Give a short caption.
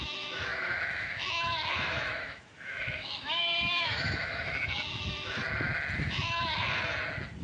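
Goats bleating.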